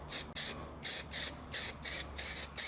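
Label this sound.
spray can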